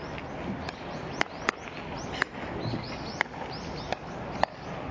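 A series of sharp pops from baseballs smacking into leather gloves, at irregular intervals, over birds chirping.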